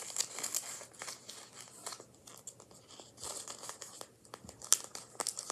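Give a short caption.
Tape-covered paper crinkling and crackling in the hands as a homemade paper pop-it toy is handled, a run of small irregular crackles.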